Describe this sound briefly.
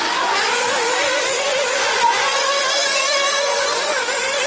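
Several 1/8-scale nitro off-road buggies running together, their small two-stroke glow-fuel engines whining at high revs. The overlapping pitches keep rising and falling as the cars accelerate and back off around the track.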